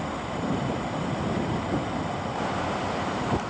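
Car engine idling steadily, with a short knock about three seconds in.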